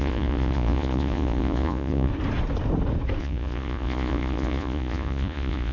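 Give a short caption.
Specialized Stumpjumper mountain bike ridden fast down a dirt trail: wind buffeting the helmet camera's microphone, tyres rumbling over the ground and the bike rattling and clattering, with a steady hum at times.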